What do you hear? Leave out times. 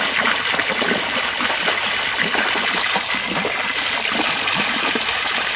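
A jet of water from a garden hose splashing steadily into a swimming pool, churning the surface.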